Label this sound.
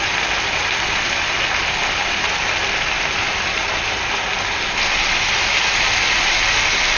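frying pan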